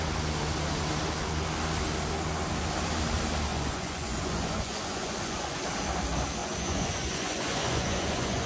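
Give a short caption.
De Havilland Canada DHC-6 Twin Otter floatplane's PT6A turboprop engines winding down after docking.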